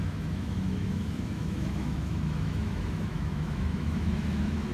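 Steady low rumble of road traffic, with no sudden sounds standing out.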